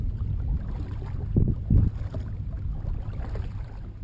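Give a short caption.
Steady low wind rumble on the camera microphone.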